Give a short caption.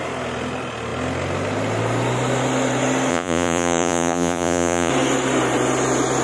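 Diesel engine of a Case 770EX backhoe loader running under work.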